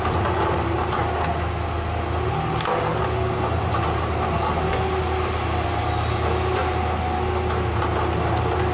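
Knuckleboom log loader's diesel engine running steadily while a CSI DL 4400 slasher saw cuts through a bundle of logs held in the grapple, with repeated cracking and knocking of wood and one sharper knock about two and a half seconds in.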